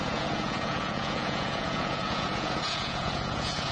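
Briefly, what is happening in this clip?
Homemade table circular saw running steadily, its drive engine droning, while the large blade rips sengon (albizia) timber.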